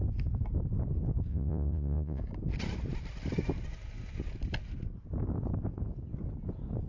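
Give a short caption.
Cordless drill-driver running in short bursts while backing screws out of a window frame on a wooden hull.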